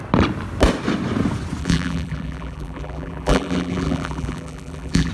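Nishiki Rush 30-shot 500 g fireworks cake firing: five sharp reports at uneven intervals, the first two close together and the last three about one and a half seconds apart.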